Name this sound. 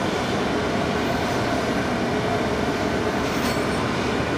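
jet engine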